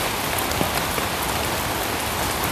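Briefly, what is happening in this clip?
Steady rain falling on forest leaves and undergrowth: an even hiss with many separate drops striking nearby leaves, a few louder than the rest.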